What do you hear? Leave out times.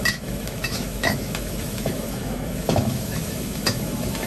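Stir-frying in a wok over a gas flame: the food sizzles steadily while a metal spatula scrapes and clanks against the wok.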